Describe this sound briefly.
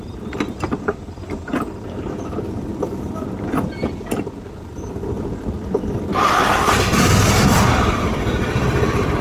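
Miniature ride-on train running on its track: the wheels click over the rail joints and the cars rattle over a low steady hum.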